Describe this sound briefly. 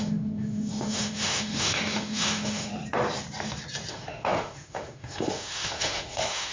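Bread dough being stirred and kneaded by hand in a stainless steel bowl.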